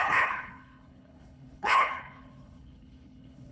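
Small papillon dog barking: a quick double bark, then a single bark about two seconds later.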